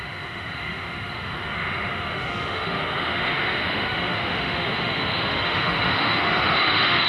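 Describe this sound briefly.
Twin-engine jet airliner on landing approach passing low overhead.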